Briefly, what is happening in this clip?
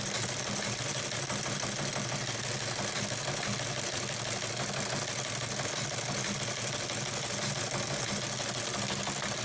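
Teletype Model 15 typebar teleprinter printing a CP/M directory listing.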